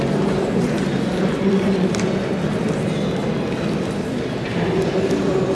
Berlin, Französischer Dom, Deutschland - Raumklang
Vor einem Konzert